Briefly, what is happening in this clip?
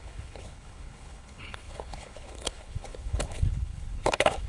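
Scattered plastic clicks and knocks as an RC buggy's body shell and body clips are handled and pulled off.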